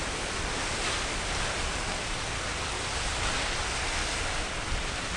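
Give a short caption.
Castle Geyser erupting: its column of boiling water and steam gushing from the sinter cone as a steady, loud rushing noise.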